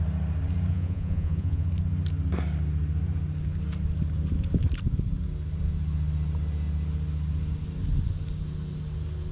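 A large motor running steadily with a low, even drone, with a few brief clicks and rattles about two and a half and four and a half seconds in.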